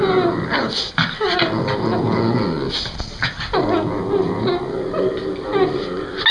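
Two Cavalier King Charles Spaniels play-fighting, with continuous low, wavering growling. A single short, loud yip cuts through near the end.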